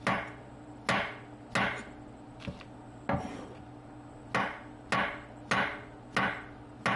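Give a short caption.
A kitchen knife slicing cremini mushrooms on a wooden cutting board.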